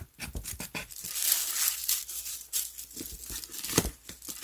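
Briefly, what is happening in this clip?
Hand carving tool cutting into a wooden printing block: irregular runs of short scraping strokes, broken by brief pauses.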